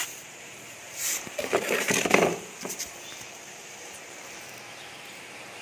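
Rustling and scraping from hands handling a small dendrobium orchid cutting with moss at its roots. It comes in two bursts, a short one early and a louder, crackly one about one to two seconds in, over a low steady hiss.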